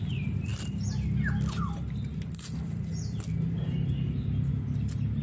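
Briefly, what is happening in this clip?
Red amaranth leaves being chopped against an upright boti blade, with irregular crisp cutting strokes. Birds chirp with short falling calls several times, and a steady low hum runs underneath.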